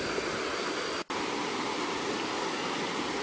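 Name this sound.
waterfall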